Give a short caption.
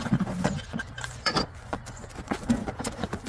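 Irregular metallic clinks and knocks of pipe wrenches working the fittings on a black iron gas pipe.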